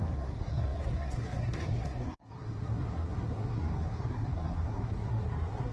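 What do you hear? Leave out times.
Pakistan Railways GEU40 diesel-electric locomotive's engine running close by.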